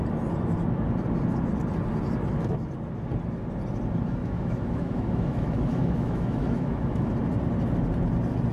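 Car driving on a wet road: steady engine and tyre noise, dipping about two and a half seconds in and then building back up.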